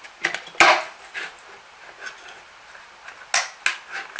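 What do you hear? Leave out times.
Handling clicks and knocks as a laptop battery's 18650 cell pack and its black plastic case are turned over and set down on a wooden desk and fitted together. The knocks are irregular.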